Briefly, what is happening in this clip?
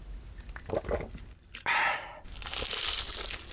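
Close-up crunching and chewing of crispy fried food: repeated crackling bites and chews.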